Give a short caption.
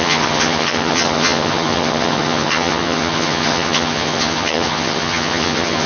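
Steady rain falling.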